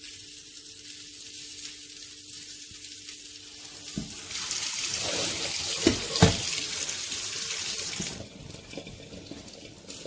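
Water running through a metal colander of boiled black-eyed peas in a stainless steel sink as the beans are rinsed. The flow gets heavier about halfway through, with a few sharp knocks, and eases off about three-quarters of the way through.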